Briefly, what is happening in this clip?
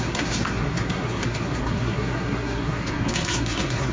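A steady low hum.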